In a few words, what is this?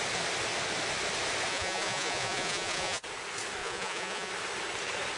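stream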